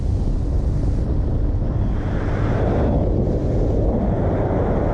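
Heavy wind buffeting on the microphone of a camera riding along a road at speed: a loud, dense rumble that swells and eases every couple of seconds, with road and vehicle noise underneath.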